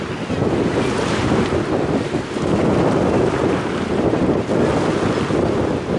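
Strong wind buffeting the microphone over small waves washing onto a pebble beach, swelling and easing in gusts.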